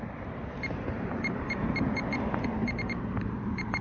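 XP Deus MI-6 pinpointer beeping in pulse mode. Short high beeps start sparsely about a second in and come faster near the end, a sign that the probe is closing on a buried metal target. Under the beeps runs a steady rushing noise.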